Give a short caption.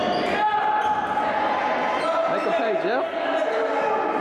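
Basketball game sounds in a gym: a ball bouncing on the hardwood floor during play, under continuous unclear voices from players and spectators.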